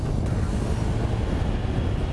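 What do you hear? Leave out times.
Heavy wind buffeting on a GoPro's microphone on a motorcycle ridden at road speed: a steady low rumble.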